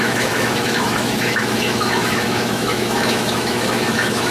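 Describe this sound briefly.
Saltwater aquarium running: a steady low hum from its pump with water trickling and bubbling, and small drips and ticks throughout.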